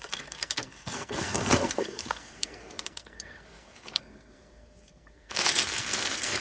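Plastic bags crinkling and rustling as a hand rummages through them, in two spells: one from about half a second in, lasting a couple of seconds, and a louder one starting about five and a half seconds in.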